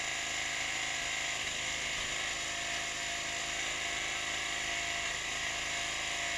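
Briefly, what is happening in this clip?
Briggs & Stratton 6.5 hp petrol engine on a hydraulic log splitter running steadily, driving the hydraulic pump.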